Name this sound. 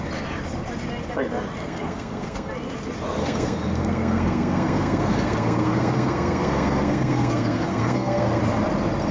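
bus engine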